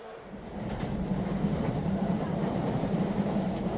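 Steady rumble of a passenger train running, heard from inside the carriage; it swells up about half a second in and then holds steady.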